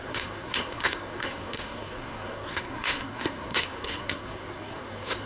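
An oracle card deck being shuffled by hand: quiet, irregular clicks and flicks of cards, roughly two a second.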